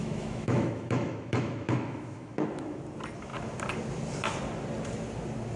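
A wooden mallet knocking steel punches through water-buffalo hide laid on a wooden block, perforating the pattern of a wayang leather puppet. Five sharp knocks come in quick succession about half a second in, followed by several lighter taps.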